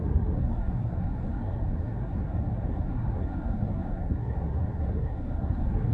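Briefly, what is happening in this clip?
Steady road and engine noise of a moving car heard from inside it, a low, even rumble that does not change.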